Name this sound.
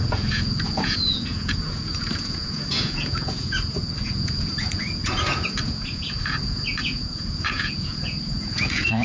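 electric drill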